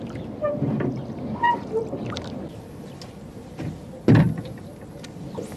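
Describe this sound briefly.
A small fishing boat being handled on the water: scattered knocks and clicks with light water sounds.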